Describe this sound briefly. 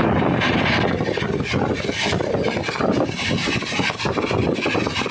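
Passenger train running at speed, heard from inside the coach.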